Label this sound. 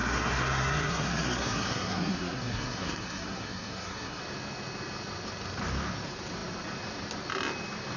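bus engine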